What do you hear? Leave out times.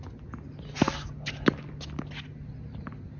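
Tennis ball being rallied against a practice wall: sharp knocks of racket strings on the ball, the ball hitting the wall and bouncing on the hard court, with shoe scuffs and footsteps on the court between strokes.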